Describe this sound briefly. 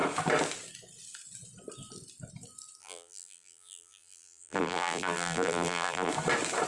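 Metal spatula scraping and clattering against a frying pan as okra is stirred, in quick irregular strokes.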